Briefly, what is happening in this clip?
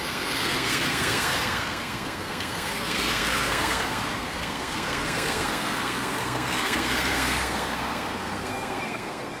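Road traffic passing on a wet street.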